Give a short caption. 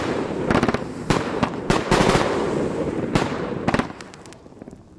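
Outbreak 51-shot XL aerial finale set firing: a dense, rapid barrage of loud aerial shell breaks, boom after boom.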